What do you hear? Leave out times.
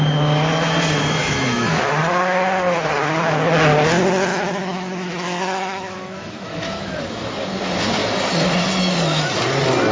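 Rally car engine revving hard, its pitch rising and falling again and again through gear changes and corners.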